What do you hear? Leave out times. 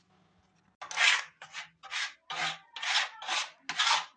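Hand filing along the edge of a red laminated board.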